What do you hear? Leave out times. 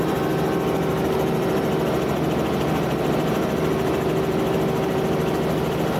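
Helicopter in flight, heard from inside the cabin: a steady drone of engine and rotor with a constant hum.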